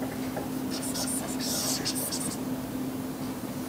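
Plastic stylus tip scratching and tapping across a tablet screen in a cluster of quick strokes from about one to two and a half seconds in, over a steady low electrical hum.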